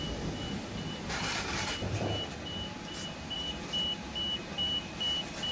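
Reversing alarm beeping at about two and a half high beeps a second, growing louder, over a running engine's low rumble. A short hiss about a second in.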